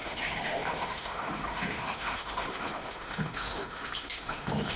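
Liquid simmering in an aluminium pan with eggs cracked into it to poach: a steady bubbling hiss dotted with many small crackles.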